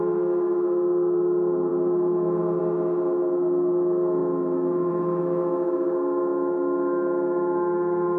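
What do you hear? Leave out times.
Gong recording played backwards: a steady, sustained drone of many overtones, one middle tone the strongest, with no strike heard.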